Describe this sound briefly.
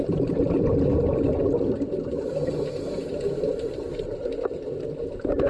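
Muffled underwater sound, with a scuba diver's exhaled bubbles gurgling from the regulator in surges.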